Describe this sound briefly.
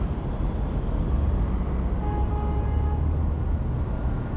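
Steady road and traffic noise from a car driving through city streets: a low rumble of engine and tyres.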